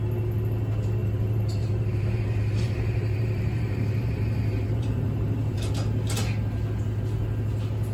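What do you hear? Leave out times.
Diesel engine of a JR Central KiHa 11-300 railcar idling steadily with the train standing at the platform, heard as a low, even hum inside the cab, with a few faint ticks.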